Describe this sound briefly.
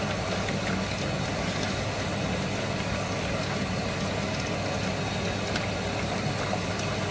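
Miele Softtronic toy washing machine running, its small electric motor giving a steady hum.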